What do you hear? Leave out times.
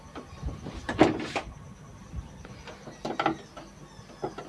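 Hands working the plastic back cabinet of a CRT television loose while opening it: irregular clicks, knocks and plastic rubbing.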